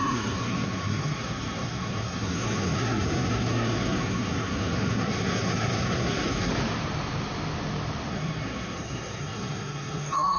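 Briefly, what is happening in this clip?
Flatbed tow truck engine running.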